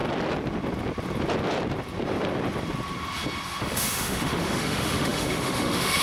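Diesel freight locomotives passing close by, their engines running and wheels rolling on the rails, with wind buffeting the microphone at first. As the lead locomotive comes alongside about three and a half seconds in, the sound brightens and a faint steady high whine joins it.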